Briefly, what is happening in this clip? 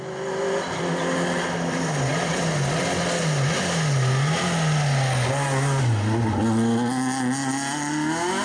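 A historic rally car's engine revving hard through the stage, its pitch climbing and dropping several times as it shifts gears and comes off the throttle for the hairpin.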